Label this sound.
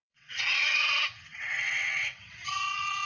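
sheep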